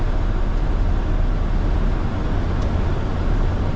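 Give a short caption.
Flight-deck noise of a Boeing 747-8 on takeoff after V1: a loud, steady low rumble through the rotation and climb-out.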